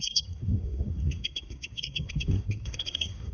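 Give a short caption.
European goldfinch twittering: rapid runs of short, high chirping notes in phrases broken by brief pauses. Underneath is an uneven low rumble that swells a few times.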